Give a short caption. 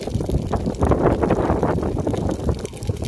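Outdoor sound of a dry grass and brush fire burning, an irregular crackling and hissing noise with wind on the microphone.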